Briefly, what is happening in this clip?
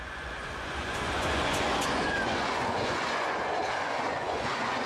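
A diesel-hauled train approaches and runs past close by.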